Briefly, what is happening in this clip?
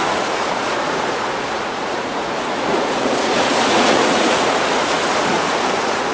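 Sea waves close up.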